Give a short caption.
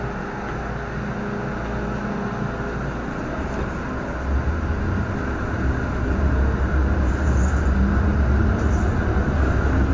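MTR M-train electric multiple unit pulling out of a station, heard from inside the car.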